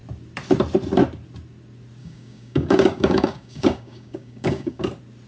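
Spice jar being shaken, giving quick bursts of rattling strokes: two longer bursts about a second in and three seconds in, then a few single shakes.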